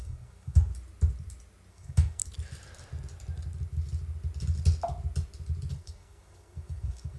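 Typing on a computer keyboard: irregular keystrokes, some heavier than others, thinning out near the end.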